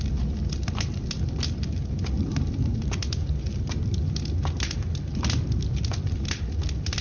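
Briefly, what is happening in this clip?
A fire crackling: irregular sharp pops and snaps over a steady low rumble.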